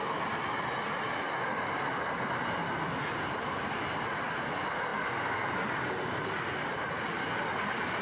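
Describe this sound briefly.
Loaded intermodal container wagons of a long freight train rolling steadily past close by: a continuous rolling rumble of steel wheels on the rails, with faint high ringing tones over it.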